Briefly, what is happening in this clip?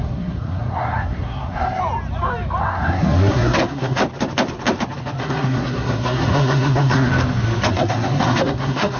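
Idling car engine under crowd chatter.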